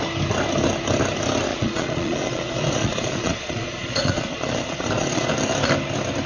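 Electric hand mixer running steadily, its beaters whisking eggs in a glass bowl, with a few sharp clicks about three and a half and five and a half seconds in.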